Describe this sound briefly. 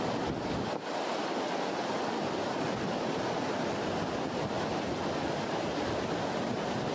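Steady rushing of river water flowing over rocks.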